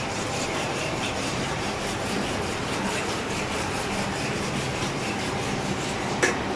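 Steady background hiss of room noise, with one short sharp click about six and a half seconds in.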